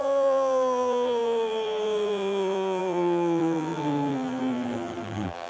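Brazilian football radio commentator's long drawn-out call of "Gol!", one held note sliding slowly down in pitch and breaking off about five and a half seconds in.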